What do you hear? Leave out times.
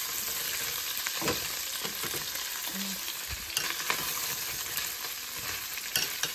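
Rib pieces sizzling steadily as they brown in oil in a stainless steel pan, with a metal utensil scraping and clinking irregularly against the pan as the meat is turned.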